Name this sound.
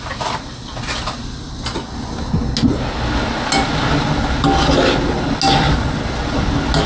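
stirring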